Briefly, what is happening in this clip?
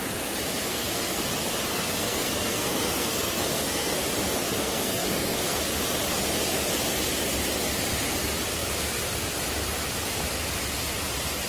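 A small waterfall cascading over rocks in a stream, giving a steady, unbroken rush of water.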